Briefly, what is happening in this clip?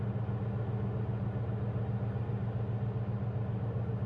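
Steady low mechanical hum, a deep drone with a fainter higher tone above it, holding the same pitch and level throughout.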